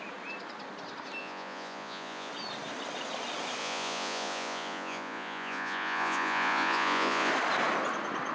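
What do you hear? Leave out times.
Small birds chirping repeatedly over steady outdoor street noise.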